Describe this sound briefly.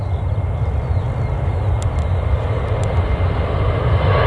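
Boeing 737-800's CFM56-7B jet engines at takeoff power as it departs. A low rumble builds.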